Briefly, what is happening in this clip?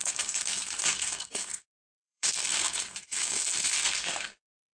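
Trading-card pack wrappers crinkling and tearing as packs are ripped open, in bursts broken by short silences.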